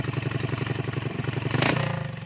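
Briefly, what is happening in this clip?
Single-cylinder Honda GX390 engine with a hand-ground camshaft, running on the bench through a bare exhaust pipe. It runs steadily.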